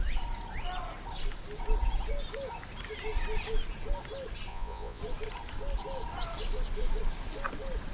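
Several wild birds calling in the bush: a run of short, low, hooked notes repeated every half second or so, with quick high chirps over them, above a steady low rumble.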